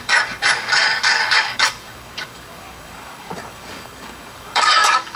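Hand ratchet wrench worked back and forth to tighten nuts onto long steel bolts, clicking in short bursts about three a second; it stops about two seconds in, and one more quick burst of clicking comes near the end.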